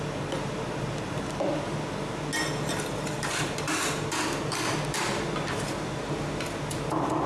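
Metal spatulas striking and chopping on the steel cold plate of a rolled-ice-cream pan: sharp clacks start about two and a half seconds in and come as a quick, dense run near the end. A steady low hum runs underneath.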